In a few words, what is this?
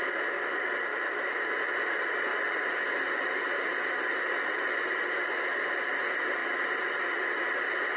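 CB radio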